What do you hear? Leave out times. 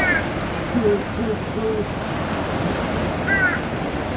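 Sea surf washing steadily over rocks, with wind on the microphone.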